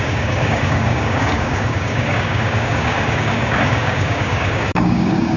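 Diesel engine of a JCB 3DX backhoe loader running hard under load as the backhoe digs soil, a loud, dense rattling sound. About five seconds in it breaks off to a steadier engine hum with a clear low tone.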